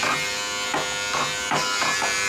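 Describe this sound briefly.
Electric hair clippers buzzing steadily as they cut short hair close to the scalp, the hum dipping slightly in pitch now and then as the blades bite. A few short sharp clicks are scattered through it.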